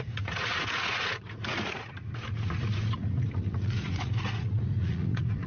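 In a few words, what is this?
food packaging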